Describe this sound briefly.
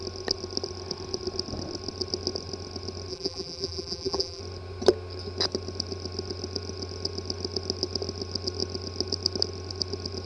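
Sample recordings of hard drives with a physically damaged disk assembly. The first drive gives a steady buzz broken by a few sharp clicks.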